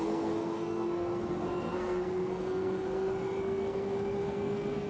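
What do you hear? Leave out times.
V8 engines of a 2004 SVT Cobra (supercharged 4.6-litre) and a C6 Corvette Z06 (7.0-litre LS7) running hard at full throttle in a roll race, their pitch rising slowly and steadily.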